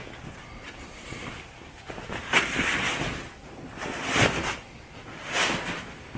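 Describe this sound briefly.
Fabric pillowcase rustling as it is pulled and worked over a gel memory-foam pillow, in several brief swishes.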